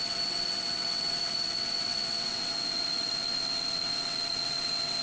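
Steady electrical hiss carrying a thin high whine that sags slightly in pitch, in the aircraft's headset audio. It cuts off abruptly at the end.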